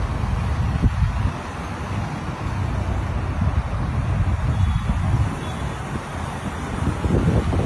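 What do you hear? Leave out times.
A new Toyota Land Cruiser being unloaded from the steel ramps of a car-carrier trailer.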